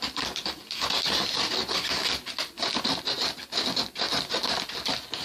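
A small knife sawing and scraping at tough plastic packaging strips, with rustling of the packaging: a rapid, irregular run of scratches and clicks.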